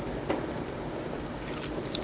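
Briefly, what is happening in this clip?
Hands mixing and kneading pork rib pieces with a wet minced-garlic marinade in a stainless steel bowl.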